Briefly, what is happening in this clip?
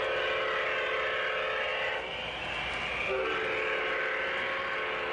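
Digitally recorded diesel horn played by the MTH ProtoSound system in an O-gauge Burlington Northern Santa Fe Dash 9 model locomotive. It sounds a multi-note chord in two long blasts.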